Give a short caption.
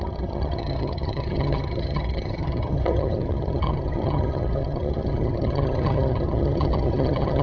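Bicycle rolling over brick paving, heard through a handlebar mount: a steady rumbling rattle from the road vibration.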